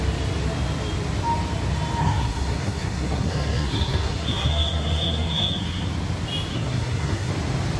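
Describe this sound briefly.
Street traffic on a waterlogged road: a steady low rumble of auto-rickshaw, motorcycle and car engines passing through standing water, with a few short, high-pitched tones coming and going.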